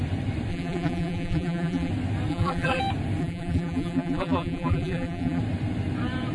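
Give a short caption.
Engine running steadily, heard from inside a vehicle cab.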